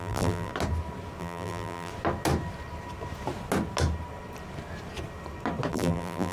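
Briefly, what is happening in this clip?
Wooden shogi pieces clacking as they are placed on and pulled off a large wall demonstration board: about nine sharp clacks, singly and in quick pairs.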